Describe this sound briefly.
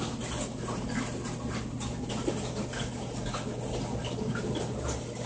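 Steady low electrical hum of aquarium equipment, with faint irregular ticks and patter over it.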